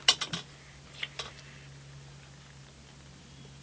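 Several light clinks and knocks in the first second and a half as a thin walnut guitar-side strip is worked by hand against a hot metal bending iron, then only a faint steady low hum.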